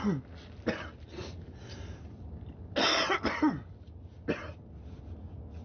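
A man coughing in fits while smoking cannabis wax: a run of coughs at the start, one more about half a second in, another run of coughs about two and a half seconds in, and a last single cough near five seconds.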